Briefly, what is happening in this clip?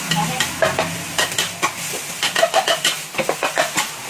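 Minced pork stir-frying in a wok over a gas burner: a steady sizzle with frequent sharp clacks and scrapes of a metal spatula against the wok.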